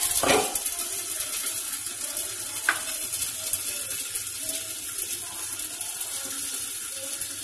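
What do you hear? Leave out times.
Mustard seeds, cumin and chopped green chillies sizzling in hot oil in a steel-lidded kadhai on a gas burner.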